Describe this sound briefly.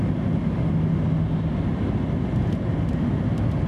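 Steady road and engine noise heard inside a car's cabin at motorway speed, tyres running on a wet road surface.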